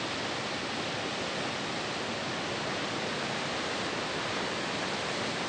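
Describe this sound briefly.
Sea surf breaking and washing over a rocky shore.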